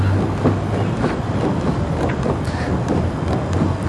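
Steady low hum in a car cabin, with faint scattered knocks and creaks as a suction-cup vacuum camera mount is tugged hard; the suction holds.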